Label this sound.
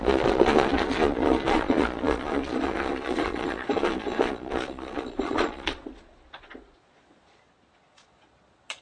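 machine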